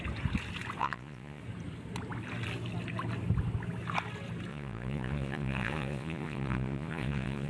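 Footsteps sloshing and squelching through the shallow water and mud of a flooded rice paddy, as irregular short splashes over a steady low rumble.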